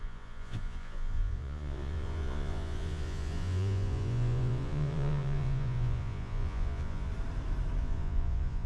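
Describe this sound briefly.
Car engine idling with a steady low rumble.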